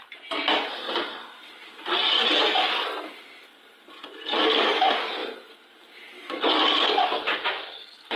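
Metal spoon stirring thick gajar ka halwa with khoya in a large metal pot: five scraping strokes about two seconds apart, with clicks of the spoon against the pot.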